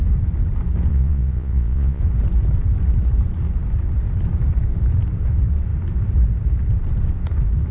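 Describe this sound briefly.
Steady low rumble of wind on the microphone of a camera riding on a moving bicycle, mixed with tyre noise from the road, with a few faint ticks.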